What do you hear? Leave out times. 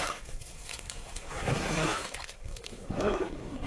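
Close-miked crunchy biting and chewing of a white, fluffy food coated in green powder: many crisp crackles in quick succession.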